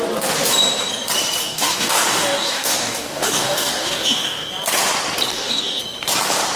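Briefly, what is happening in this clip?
Badminton singles rally on a sports-hall floor: court shoes squeaking in short high chirps as the players lunge and turn, footfalls thudding, and sharp racquet strikes on the shuttlecock, over a hall full of voices.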